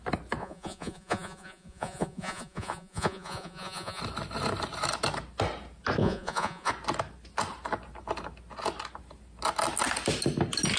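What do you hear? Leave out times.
Scattered light clicks and taps of a nut driver and the chainsaw's plastic air filter parts being handled as the air filter and its base are taken off.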